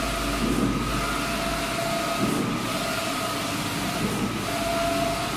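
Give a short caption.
Wide-format inkjet banner printer running.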